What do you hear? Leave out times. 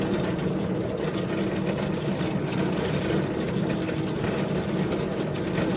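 Engine of a small 7½-inch gauge ridable locomotive running steadily under load as it pushes a snowplow through snow.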